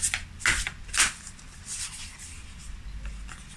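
Oracle cards being handled and drawn from the deck: a few short flicking and brushing sounds of card on card in the first second and a half, then faint handling.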